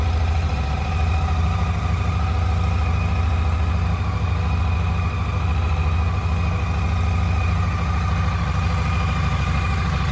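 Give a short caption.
Honda Rebel 1100's 1084 cc parallel-twin engine idling steadily.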